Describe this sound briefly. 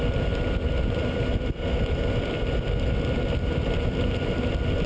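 EZ-GO RXV golf cart driving.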